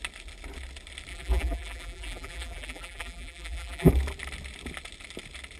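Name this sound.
underwater noise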